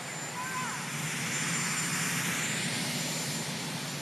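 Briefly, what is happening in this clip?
Marine One, a VH-3D Sea King helicopter, running its turbine engines steadily on the ground.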